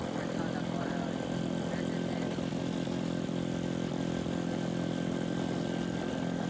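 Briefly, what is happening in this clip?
Small single-cylinder motorcycle engine running at a steady cruising speed while riding, with wind and road noise rushing over the microphone.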